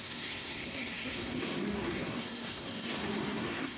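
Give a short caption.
Freight cars of a mixed manifest train rolling past: a steady rumble and clatter of steel wheels on rail, with a thin high wheel squeal running over it and occasional sharp clanks.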